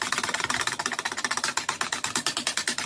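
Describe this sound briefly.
A wire whisk beating a creamy mixture fast in a plastic bowl, the wires making a rapid, even clatter against the bowl. It stops briefly, resumes a little quieter.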